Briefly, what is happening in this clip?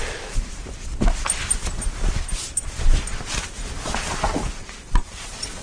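Clothes rustling and being handled as someone changes into a smock, with scattered clicks and a few sharp knocks.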